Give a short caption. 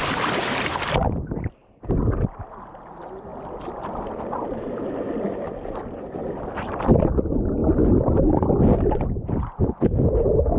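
Sea water splashing around a striped bass being released by hand at the water's edge.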